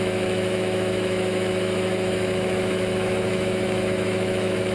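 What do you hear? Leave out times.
Powered parachute's engine and propeller running steadily at cruise power in flight, a loud, unchanging drone with no change in pitch.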